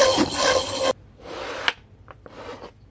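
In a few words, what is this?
wood carving tools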